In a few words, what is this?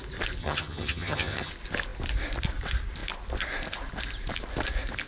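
footsteps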